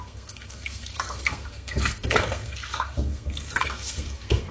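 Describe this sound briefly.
Water splashing at a sink as hands scoop it up to rinse shaving-soap lather off the face, in irregular splashes.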